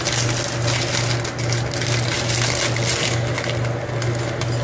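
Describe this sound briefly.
Thin plastic film crinkling and crackling irregularly as it is peeled off processed cheese slices by hand.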